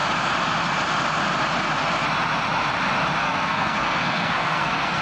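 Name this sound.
jet engine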